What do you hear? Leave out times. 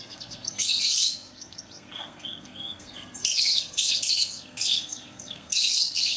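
Caged Fischer's lovebirds chattering.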